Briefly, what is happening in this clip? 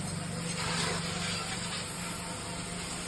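Pressure washer jet spraying water onto a motorcycle: a steady hissing spray over the low, steady hum of the washer's three-piston pump and its 2 hp electric motor.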